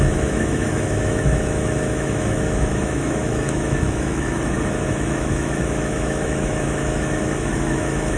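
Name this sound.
machine hum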